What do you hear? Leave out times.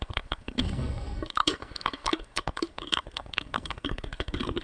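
Close-miked ASMR mouth sounds.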